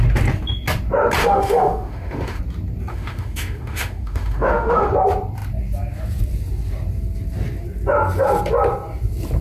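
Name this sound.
dog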